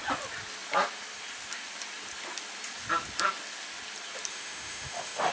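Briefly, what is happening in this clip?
Farm poultry calling in short, scattered honks and clucks several times, with a few sharp clicks and soft rustling from chopsticks and cabbage leaves being handled.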